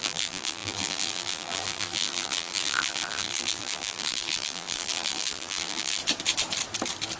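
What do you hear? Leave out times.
Plastic layers of a Cube4you 3x3x5 puzzle cube being turned by hand to scramble it: a rapid, irregular run of clicks and clacks.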